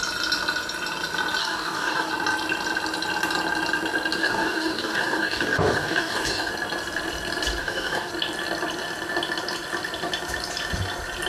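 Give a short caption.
Hot water poured from a kettle into a coffee filter cone on a mug, and coffee trickling and dripping through into the mug; a faint ringing pitch rises slowly as the mug fills.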